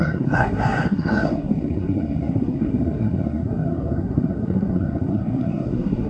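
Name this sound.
rooster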